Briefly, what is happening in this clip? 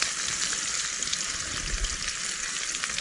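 Chopped onions sizzling in hot oil in a kadai, a steady hiss with many fine crackles.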